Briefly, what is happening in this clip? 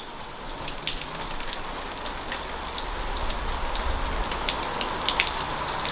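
Steady rain falling on wet pavement, with many scattered sharp drip clicks.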